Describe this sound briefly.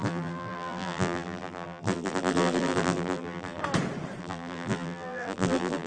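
Fireworks display: aerial shells bursting overhead in rapid, overlapping bangs with hardly a pause.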